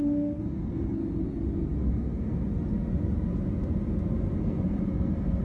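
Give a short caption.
Airbus A321neo's Pratt & Whitney geared turbofan engines heard from inside the cabin, spooling up to takeoff thrust.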